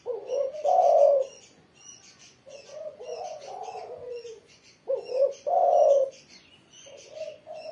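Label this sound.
dove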